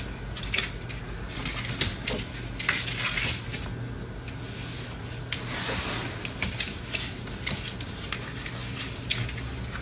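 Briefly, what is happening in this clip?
A small fluffy pet scrabbling on sheets of cardboard as it grabs and wrestles a dangled plush toy: faint scratchy rustling with scattered sharp clicks.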